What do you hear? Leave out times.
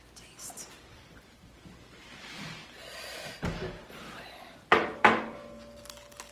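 Tableware clinking at a table: a dull knock.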